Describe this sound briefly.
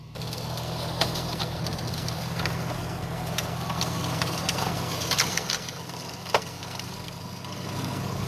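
New Holland TCE 50 tractor's diesel engine running steadily under load while its Agricom flail mower shreds weeds, with sharp cracks now and then as the flails strike sticks and debris.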